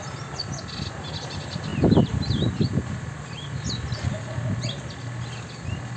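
Caged congo songbird singing a rapid series of short, high chirps and whistled slurs, with a brief low thump about one and a half seconds in.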